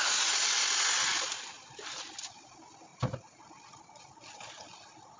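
Water poured into a pan of vermicelli browned in hot oil, hissing and sizzling loudly for about a second and a half, then dying away. A single knock follows a little later.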